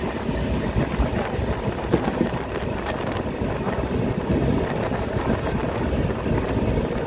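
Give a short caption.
Train running at speed, heard from the open door of a locomotive cab: a steady rush of wheels on rail and wind, with clickety-clack over the track joints.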